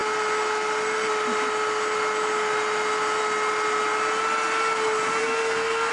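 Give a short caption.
Shop-vac running steadily: a continuous motor whine over rushing air, its pitch wavering slightly now and then.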